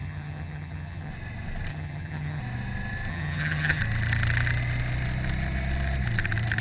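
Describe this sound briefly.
Motorcycle engine running steadily while riding.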